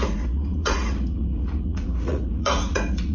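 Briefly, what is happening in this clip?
Metal ladle and spoon clinking against a stainless steel pot and a bowl as broth is ladled out and eaten: several sharp, separate clinks over a steady low hum.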